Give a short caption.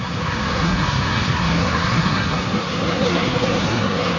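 Large gas jet flame from a fire-training simulator and the water spray of hollow-jet hose nozzles together make a loud, steady rushing noise. A steady engine hum runs underneath.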